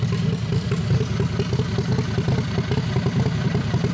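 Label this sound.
V-twin engine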